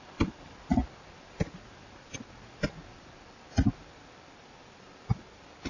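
Computer keyboard keys pressed one at a time in slow typing: about eight separate faint clicks at uneven intervals.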